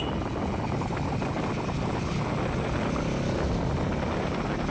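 Motorcycle under way: a steady engine drone mixed with wind rush over the microphone.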